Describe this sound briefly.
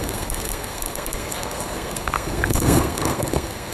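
Laptop keyboard being typed on: a quick run of light key clicks.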